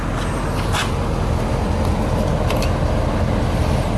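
Pickup truck engine idling steadily, with a single sharp click about a second in.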